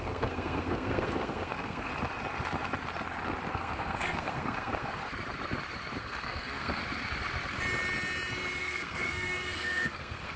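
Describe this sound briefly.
Steady running and road noise of a vehicle driving along a road behind a dump truck.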